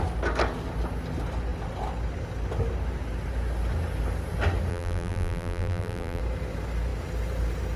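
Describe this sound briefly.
Diesel engines of a CASE CX210B hydraulic excavator and a Scania dump truck running steadily with a low rumble.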